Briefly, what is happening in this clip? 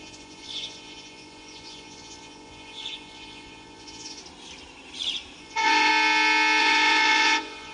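Horn of an ALCO WDM-3D diesel locomotive approaching at speed.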